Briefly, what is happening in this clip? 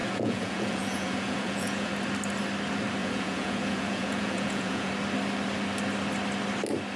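Steady low hum with a constant tone, broken by two sharp knocks.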